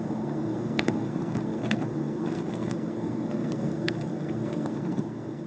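Dwarf hamster eating millet spray: small sharp clicks and crunches of seeds being cracked, the sharpest about a half, one and a half and three and a half seconds in.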